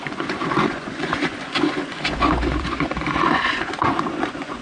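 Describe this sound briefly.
Live spider crabs shifting in a plastic bucket, their legs and shells making irregular faint clicks and scrapes against the plastic.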